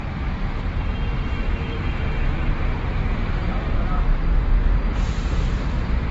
Central Park, Hsinchu City - Evening in the park
Old man playing croquet, Sony PCM D50 + Soundman OKM II